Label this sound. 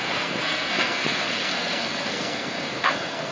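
surf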